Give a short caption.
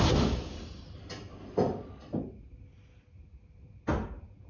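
Race-car air jacks venting their gas with a loud hiss as they release.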